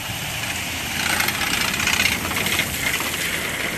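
An engine running steadily, swelling louder for a moment midway.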